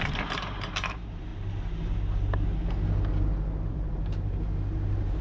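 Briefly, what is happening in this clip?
A short beep from the catamaran's engine control panel.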